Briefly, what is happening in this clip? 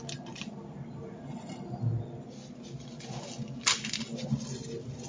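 Plastic snack-packet wrapper crinkling and tearing in irregular bursts, as packets of dry instant noodles are crushed and torn open.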